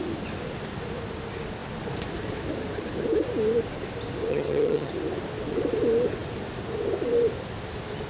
Sound effects > Animals
250629 08h10 Quai Choiseul - Pigeons
Subject : Recording the pigeons over the ledge of Quai Choiseul. Date YMD : 2025 June 29 Morning 08h10 Location : Albi 81000 Tarn Occitanie France. Sennheiser MKE600 with stock windcover P48, no filter. Weather : Sunny no wind/cloud. Processing : Trimmed in Audacity. Notes : There’s “Pause Guitare” being installed. So you may hear construction work in the background. Funnily enough a lady stopped a few meters away and contemplated the view as I was recording. It's probable that without my presence, she wouldn't have stopped to contemplate the view. I also had the competitive monkey brain to think "I must out contemplate the moment" and waited for her to pass by before stopping the recording lol. Tips : With the handheld nature of it all. You may want to add a HPF even if only 30-40hz.